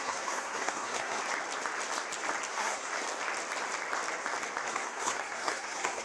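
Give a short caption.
An audience applauding: many hands clapping steadily, starting suddenly as a thank-you speech ends.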